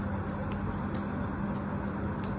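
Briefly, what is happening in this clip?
Small blade shaving thin slivers off a dry bar of soap.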